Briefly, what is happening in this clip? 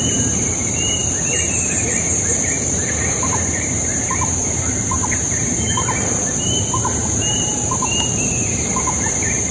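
Rainforest ambience: a steady high-pitched insect drone under series of short, quick bird calls repeated throughout.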